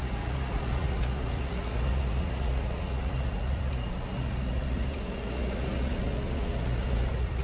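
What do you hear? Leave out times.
Truck engine running steadily, heard from inside the cab, with a few light knocks and rattles as it drives over a rough dirt road.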